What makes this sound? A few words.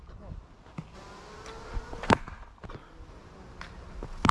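knocks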